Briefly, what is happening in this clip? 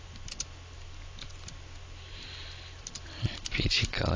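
Computer keyboard typing: irregular key clicks over a steady low hum.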